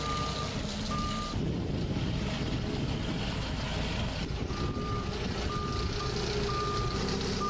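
Telehandler's diesel engine running with its reversing alarm beeping about once a second; the beeping stops for about three seconds partway through, then resumes.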